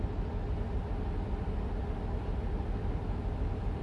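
Steady low rumbling noise with an even hiss over it, unchanging throughout.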